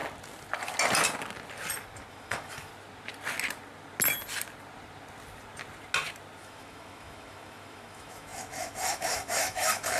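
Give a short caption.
Hand hacksaw cutting a short piece of air-conditioner tubing. Several sharp knocks and clatters of tools being handled come first.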